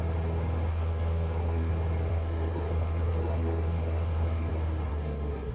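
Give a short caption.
Steady low engine drone heard from inside a vehicle.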